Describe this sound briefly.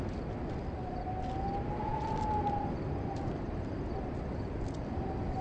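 Wind rumbling with a high, thin whistle that wavers slowly up and down in pitch, coming and going in three long swells.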